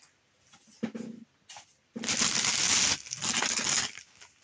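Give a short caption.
Packaging rustling and crinkling as items are dug out of an opened parcel box.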